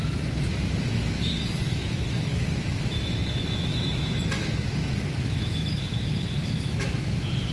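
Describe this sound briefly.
Steady low rumble of road traffic at a railway level crossing, with a few brief high-pitched toots and two faint clicks.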